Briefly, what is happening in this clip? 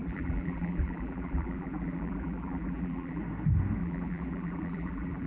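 Small oxygen-fuel glassworking bench torch burning with a steady hiss.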